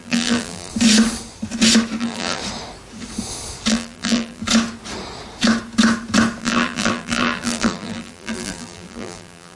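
Kitchen knife chopping an onion on a plastic cutting board: sharp taps of the blade on the board, sparse at first, then a quicker run of about three or four a second, stopping near the end.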